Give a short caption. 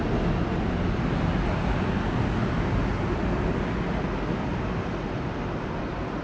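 Washington Metro 7000-series train running away on an elevated track, its rumble fading steadily.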